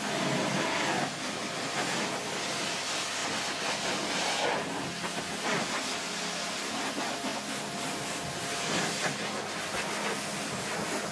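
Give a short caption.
Pressure washer jet spraying water onto a car's rear hatch, glass and bumper: a steady hiss that swells and fades as the spray sweeps across the panels.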